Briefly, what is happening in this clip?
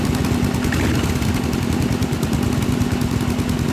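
Custom cafe-racer motorcycles idling with aftermarket exhausts, a loud steady engine drone with rapid exhaust pulses.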